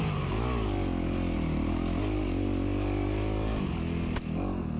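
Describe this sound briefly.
Off-road dirt bike engine running hard, heard from a camera on the bike or rider; its pitch keeps rising and falling with the throttle through the whole stretch, with a few sharp drops where the rider backs off.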